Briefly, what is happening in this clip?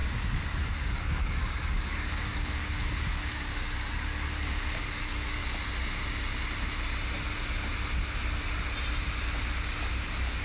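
Kato mini excavator's diesel engine running steadily close by, a low rumble under a loud, even hiss.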